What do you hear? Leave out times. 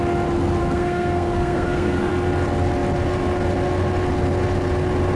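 Shelby Mustang GT350R's 289 V8 at race pace, heard from inside the cockpit.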